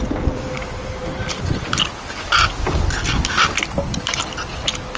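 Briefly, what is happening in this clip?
A metal spoon scraping and clicking against the torn metal of an opened fish tin, with a person chewing.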